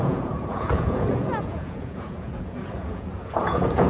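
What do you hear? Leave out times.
Bowling-alley hall sound: the voices of players and spectators talking over a steady low rumble of balls and pins from the lanes.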